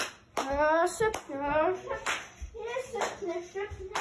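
Sharp hand claps about once a second, with a person's voice sounding between them.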